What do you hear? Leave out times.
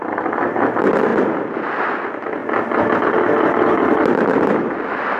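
Fireworks display: aerial shells bursting.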